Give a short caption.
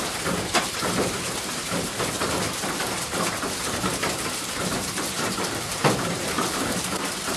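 Steady rain falling, a soft even hiss with scattered sharp raindrop taps.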